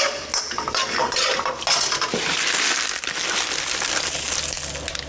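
Kitchen clatter: scattered knocks and clinks of dishes and utensils being handled on a counter, with a short stretch of rustling about halfway through.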